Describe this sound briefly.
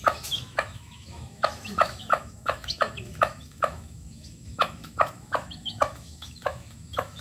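An ayam kampung hen and her chicks pecking rice off concrete: a long run of quick, sharp beak taps, with the chickens' soft clucks and peeps.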